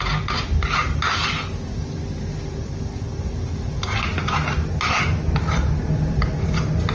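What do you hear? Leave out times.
Metal spoon scraping and tapping inside a wooden bowl as it scoops out a wet herb and garlic mixture.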